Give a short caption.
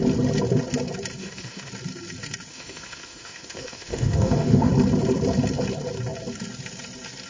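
Scuba exhaust bubbles rushing from a diver's regulator, heard underwater.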